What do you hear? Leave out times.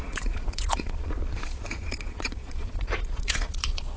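Close-miked chewing of a mouthful of strawberry crepe cake and whipped cream: soft, wet mouth sounds and small smacks all through, a few louder ones now and then, over a steady low hum.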